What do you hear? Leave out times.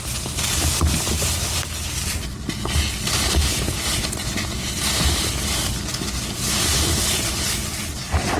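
Dry black sand chunks crumbled and squeezed between gloved hands: gritty crunching and the hiss of falling grains, with a few sharper cracks as lumps break.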